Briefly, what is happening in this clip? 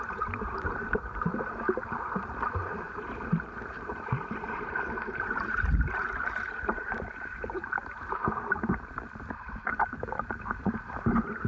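Muffled sound of sea water moving around a camera held underwater, with frequent irregular low thumps as water and the swimmer's movements knock against it.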